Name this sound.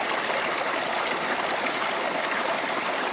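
stream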